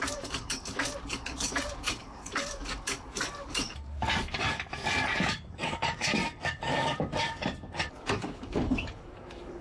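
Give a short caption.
Steel clanks, clicks and rattles from a hydraulic floor jack and ratcheting jack stands as a car is raised and set onto the stands.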